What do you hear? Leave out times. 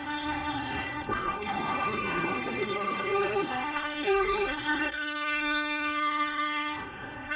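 Lorries in a convoy sounding their air horns.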